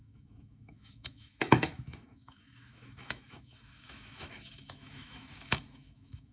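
Hands handling paper stickers on a planner page: a soft rustling and rubbing as a sticker is peeled and pressed down, with a few sharp clicks, the loudest about one and a half seconds in.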